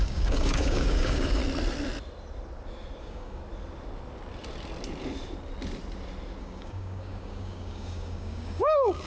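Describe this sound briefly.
Mountain bike ridden fast down a dirt trail, heard from a camera on the rider: rushing tyre and wind noise with knocks and rattles of the bike over bumps, and a few short yelps that rise and fall.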